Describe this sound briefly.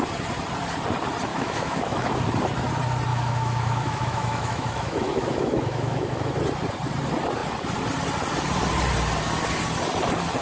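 Engine and road noise from a vehicle driving at speed on a highway. The engine note rises and falls as it speeds up and eases off, with a whine that slides up and down above it.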